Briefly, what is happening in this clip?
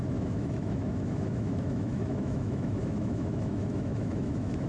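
Steady rumble of a jet airliner's engines and airframe heard from inside the cabin beside the wing as the plane moves slowly on the ground before takeoff.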